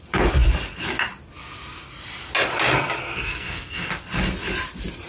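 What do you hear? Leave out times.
Wooden rolling pin rolling out soft yeast dough on a granite countertop: uneven rubbing and rolling, with several sharp knocks of the pin and hands on the stone.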